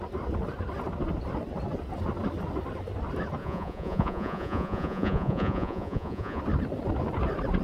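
Wind blowing hard across the microphone: a heavy, steady rush with gusts, strongest in the low end.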